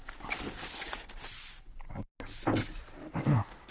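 Packaging being handled as a rack-mount network gateway is unwrapped: plastic wrapping rustles, then there are two louder short scraping, sliding sounds about two and a half seconds in, as the metal unit comes out.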